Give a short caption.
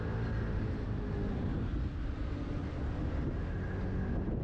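Motorbike engine running steadily while riding, with wind noise on the microphone.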